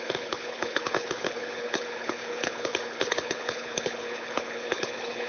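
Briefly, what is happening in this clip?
Hot-air popcorn popper running: a steady motor and fan hum with a dense crackle of kernels popping and popcorn landing in the bowl.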